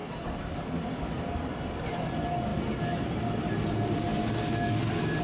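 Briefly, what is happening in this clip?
Single-car Keifuku Electric Railroad (Randen) tram running along the station platform: wheel and motor rumble on the rails, growing louder.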